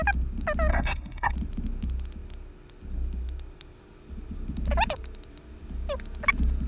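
A woman's voice played back at double speed, raised in pitch and too fast to make out, in a few short bursts over a low hum, with scattered light ticks.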